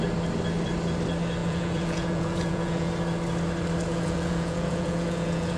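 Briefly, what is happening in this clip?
Sewer cleaning truck's engine and pump running steadily with a constant drone.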